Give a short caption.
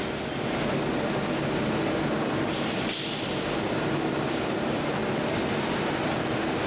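N&N Mixer Cooker 1600S running in a food plant: a steady machine hum and hiss with a few faint tones held under it, and several brief metallic knocks.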